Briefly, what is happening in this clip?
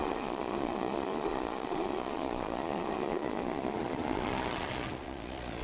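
LMS Stanier Black Five 4-6-0 steam locomotive 44871 working hard up a long bank, its noise building as it approaches.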